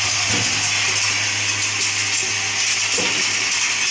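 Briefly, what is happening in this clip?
Automated connector inspection, sorting and bagging machine running: a steady low hum and hiss under fast, continuous rattling and clicking of small plastic parts.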